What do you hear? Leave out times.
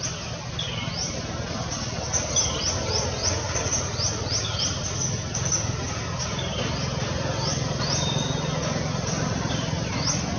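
Small birds chirping, many short quick rising chirps repeated irregularly, over steady low outdoor background noise.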